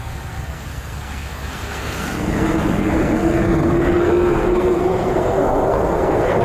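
Jet engines of a low-flying formation of fighter jets approaching. Their noise comes in about two seconds in and grows steadily louder, with a steady droning tone under a broad rush.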